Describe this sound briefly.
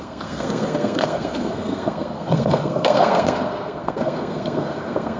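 Skateboard wheels rolling on pavement, with sharp clacks of the board striking the ground.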